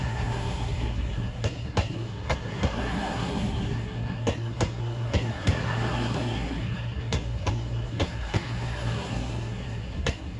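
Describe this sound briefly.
CrossCountry Class 221 Super Voyager diesel multiple unit passing close by, its underfloor diesel engines running with a steady low drone and its wheels clicking over the rail joints.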